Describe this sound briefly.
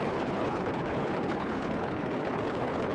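Space shuttle's solid rocket boosters and three main engines firing during ascent: a steady, even rush of rocket noise with no breaks or changes.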